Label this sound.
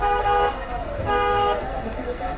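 vehicle horn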